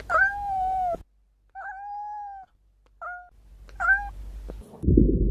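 Domestic cat meowing five times, each call held at a fairly level pitch; the second and third are long and the last two are short. Near the end a loud, low rumbling noise starts.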